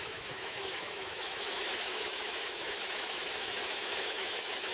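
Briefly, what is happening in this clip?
Antique grain threshing machine running steadily under load as sheaves are fed in, its threshing cylinder and blower making a continuous mechanical rush.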